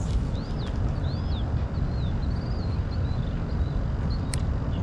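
Wind buffeting the microphone as a low steady rumble, with a bird giving a few short, high, arched chirps in the first half and a single sharp click near the end.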